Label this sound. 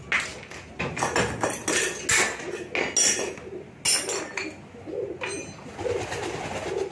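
hand tools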